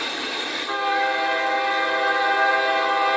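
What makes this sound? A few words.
train horn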